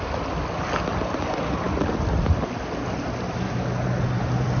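Shallow stream running over rocks and gravel, a steady rush of water.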